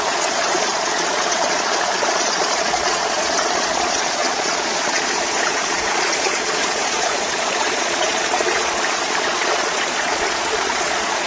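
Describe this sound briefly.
Small rocky mountain brook running and trickling over stones: a steady, even rush of water.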